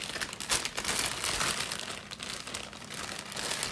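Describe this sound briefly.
Kitchen handling sounds.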